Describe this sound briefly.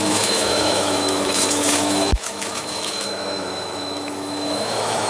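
Bissell upright vacuum cleaner running.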